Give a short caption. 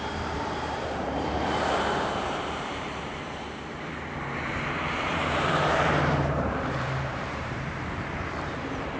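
Airbus A320 twin turbofan engines at climb power after takeoff, heard from the ground as a broad rushing jet noise. It swells and fades several times, with a low steady hum beneath it.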